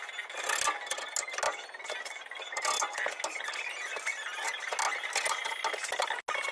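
A run of sharp clicks and knocks from a bar clamp and cordless drill/drivers being handled and set down on the wooden router table frame, the loudest about half a second in and at about two and a half and four and a half seconds in.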